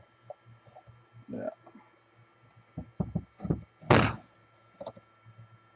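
Handling knocks from a Milwaukee portable band saw and its wheel cover on a wooden workbench: a quick run of light knocks about two and a half seconds in, then one louder thunk about a second later, with a few softer taps around them.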